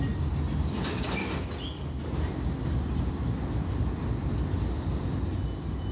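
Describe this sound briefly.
Freight train passing close by: steel wheels rumbling over the rails.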